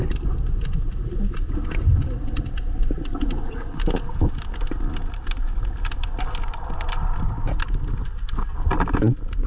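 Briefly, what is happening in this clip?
Muffled water noise from a spearfishing diving camera, with gurgling swirls and many scattered small clicks.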